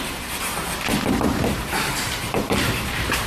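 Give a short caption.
Chalk tapping and scraping on a blackboard as a line of words is written, in short, irregular strokes.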